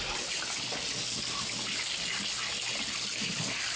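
Kitchen sink tap running in a steady gush, water splashing into the sink while something buttery is rinsed under it.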